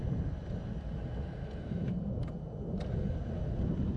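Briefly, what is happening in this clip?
Electric windscreen adjuster of a Yamaha FJR1300 ES raising the screen.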